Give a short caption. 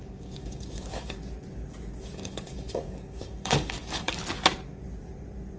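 Small packaged items being handled and packed into a cardboard box: plastic wrap and bags crinkling and rustling, with light clicks and knocks as items are set against each other, coming in irregular bursts with quiet gaps between.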